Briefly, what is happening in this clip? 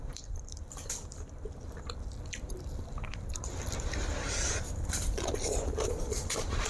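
A person eating close to the microphone: chewing and biting fried fish and rice eaten by hand.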